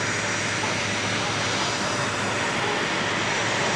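Steady jet engine noise with a faint whine: A-10 Thunderbolt II twin turbofans running up on the ground close by, drowning out the de Havilland Vampire flying overhead.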